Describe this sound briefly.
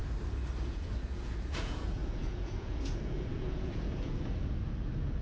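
Vintage ATM tram running along the street, heard from inside the passenger car as a steady low rumble.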